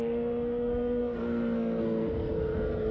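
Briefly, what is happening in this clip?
Yamaha motorcycle engine running at road speed.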